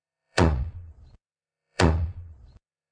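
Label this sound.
hammer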